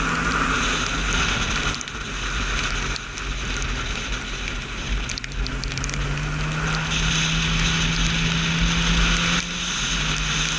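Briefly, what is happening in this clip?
Onboard sound of a motorcycle on a race track.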